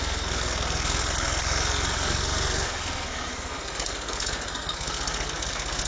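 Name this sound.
toy tractor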